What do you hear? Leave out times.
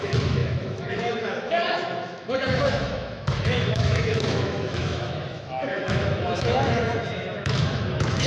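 A basketball being dribbled and bouncing on a gym floor during play, with indistinct players' voices, all echoing in a large hall.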